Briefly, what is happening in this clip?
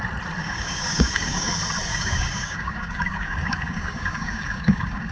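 Scuba diver breathing through a regulator underwater.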